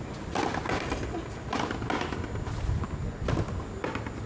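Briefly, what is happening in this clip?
Frontenis rally: a hard rubber ball cracking off rackets and slapping against the fronton wall.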